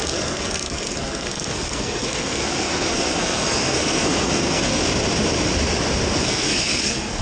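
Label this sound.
ocean waves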